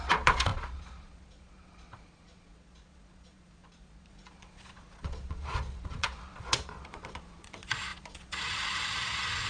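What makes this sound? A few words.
cordless drill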